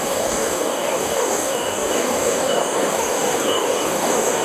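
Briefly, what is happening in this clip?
Shallow rocky stream rushing and splashing over boulders in small cascades.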